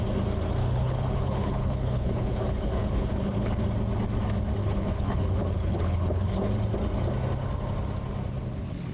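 Spitfire's Rolls-Royce Merlin V12 engine running steadily at low power on the ground, heard from inside the cockpit, easing off slightly near the end.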